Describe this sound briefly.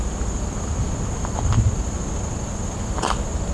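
Steady, high-pitched drone of a summer insect chorus, with a few sharp taps.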